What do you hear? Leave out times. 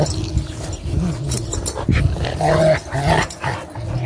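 Rottweilers growling in bouts as they play-fight, with dry leaves crackling under them as they tussle.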